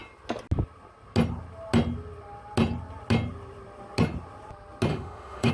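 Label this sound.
hammer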